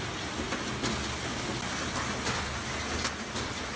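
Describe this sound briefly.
3D EPS panel wire mesh welding machine running.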